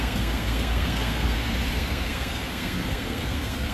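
Heavy rain falling on a city street while cars drive through standing water, their tyres hissing and splashing, over a steady low rumble of traffic.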